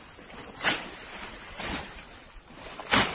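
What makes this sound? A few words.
axe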